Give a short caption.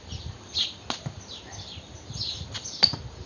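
Running shoes tapping and scuffing on stone paving as the feet step back and forth in a plank-position climbing exercise. Short scrapes are broken by a few sharp taps at uneven intervals.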